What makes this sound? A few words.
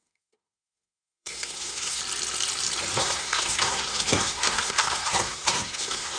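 running tap water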